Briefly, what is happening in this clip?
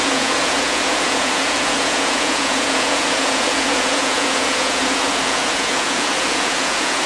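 Steady whooshing of many graphics-card cooling fans on a GPU mining rig running under load with fans at about 80%, with a faint steady hum under the rush of air.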